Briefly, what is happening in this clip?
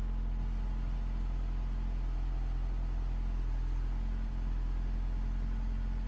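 BMW F30 316i's N13 1.6-litre turbocharged four-cylinder running steadily at the tailpipe just after a cold start, now with a new coolant temperature sensor fitted. The owner still feels some misfires in it.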